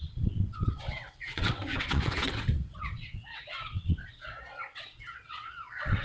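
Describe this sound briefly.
A pigeon's wings flapping in several bursts as it is caught by hand in a wooden coop, with chickens clucking nearby.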